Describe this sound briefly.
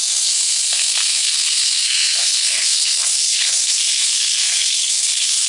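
Garden hose with a sweeper nozzle spraying a hard jet of water against a brick wall: a steady, high hiss of spray and splatter that holds at an even level.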